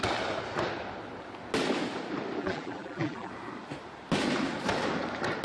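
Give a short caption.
Fireworks display.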